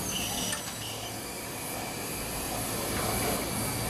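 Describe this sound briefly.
C62 steam locomotive swinging round on a rotating turntable: a steady low hum over a constant hiss, with occasional clanks and knocks from the turning machinery, growing louder as the engine comes round.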